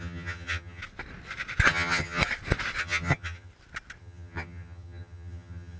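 Breathy, rustling noise close to the microphone, with a few sharp knocks, dropping to a quieter haze a little past halfway.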